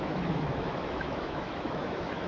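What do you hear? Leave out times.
Stream water running, a steady rushing.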